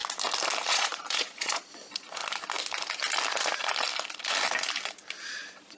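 Plastic blind-box pouch crinkling and crackling as hands tear it open, in quick irregular rustles with a brief lull about two seconds in.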